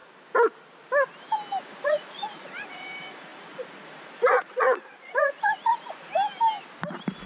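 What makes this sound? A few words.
dog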